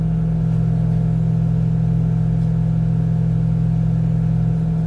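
A steady low hum with a fixed pitch, holding level throughout.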